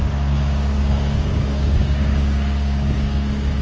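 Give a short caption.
The bark blower truck's engine running at a steady speed, a low, even hum.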